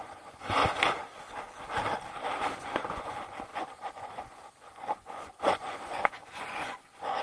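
Irregular rustling and scraping of clothing and gear rubbing close to the camera, in uneven short bursts.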